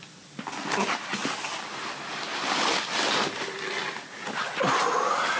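A white foam packing sheet being handled and pulled out of a cardboard box: bursts of rustling and scraping, with a short squeak of foam on cardboard about four and a half seconds in.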